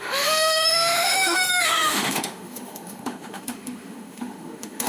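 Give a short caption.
Keys jingling and clicking at a door lock.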